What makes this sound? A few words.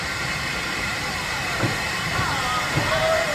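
steam locomotive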